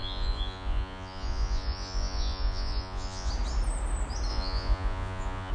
Bird’s dawn chorus on a cold January morning
Quiet hum of road in the background